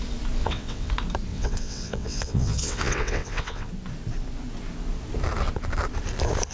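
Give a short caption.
Hand ratchet clicking in several short runs as it tightens the 6 mm Allen bolt holding the damper rod in a Harley-Davidson 39 mm fork tube, driven through a cut-down Allen key in a socket, with light clinks of the tool against metal.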